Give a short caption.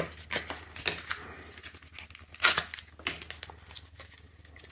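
Plastic Pokémon booster-pack packaging being torn open and crinkled by hand: a string of short crackles and rips with brief pauses between them.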